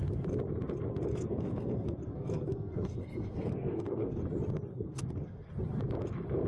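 Wind buffeting the microphone: a continuous uneven low rumble, with scattered light clicks throughout.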